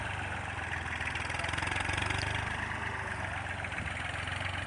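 Small diesel tractor engine running steadily with a low, even drone as it pulls a weighted implement across the field.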